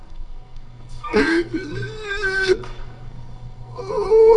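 A dog's two long, drawn-out cries. The first starts about a second in and lasts just over a second. The second starts about three and a half seconds in and is held at a steady pitch.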